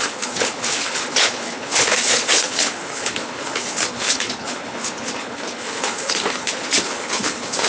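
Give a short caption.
Rough collie puppies scuffling about in a pen: irregular clicks and scratches of claws on the floor, with rustling of newspaper.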